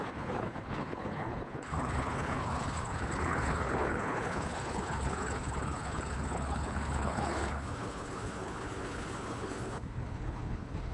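Outdoor vehicle sound from several shots cut together: traffic passing on a wet, flooded highway, then a heavy machine's engine running steadily with a high whine, loudest in the middle, then quieter street sound near the end.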